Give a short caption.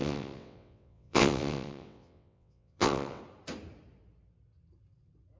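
Handgun shots fired on an indoor range.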